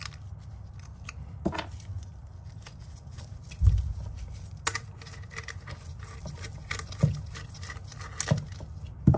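Irregular small clicks and rattles of hardware being handled as the nuts are taken off the terminals of a voltage sensing relay, with one dull low knock about three and a half seconds in.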